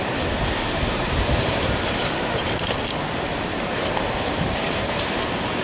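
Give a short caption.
Small knife paring the skin off a raw carrot in short, irregular scraping strokes.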